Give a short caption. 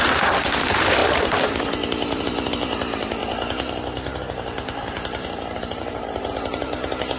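Chainsaw running hard at high revs while cutting a dead spruce.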